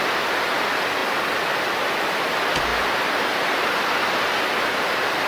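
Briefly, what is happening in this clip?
Steady, even rush of the Ryusei and Ginga waterfalls, water falling down cliff faces and cascading over rocks.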